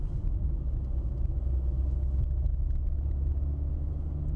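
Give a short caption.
Car in motion heard from inside the cabin: a steady low rumble of engine and tyre road noise.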